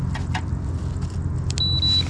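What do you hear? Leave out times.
Steady hum of the Old Town Autopilot 136 kayak's electric trolling motor.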